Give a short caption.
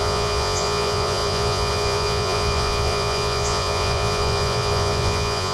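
A 12-volt electric air pump runs steadily with a continuous whine as it inflates an air mattress.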